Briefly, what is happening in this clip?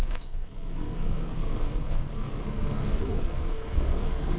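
Inside a moving MAN NG313 CNG articulated bus with a Voith automatic gearbox: the engine and driveline run with a heavy low rumble that swells and eases as the bus pulls away and slows. Whines glide up and down in pitch over a steady hum.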